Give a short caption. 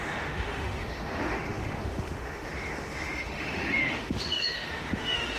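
Woodland birds singing.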